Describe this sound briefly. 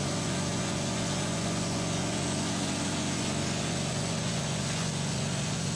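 Ritmo XL plaster spraying machine running: a steady electric motor and pump drone with several humming tones that step slightly in pitch now and then.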